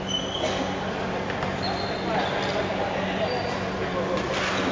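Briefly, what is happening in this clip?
A badminton rally in a large sports hall: repeated sharp racket strikes on the shuttlecock and shoes squeaking on the wooden court floor, with voices of players and onlookers echoing around the hall.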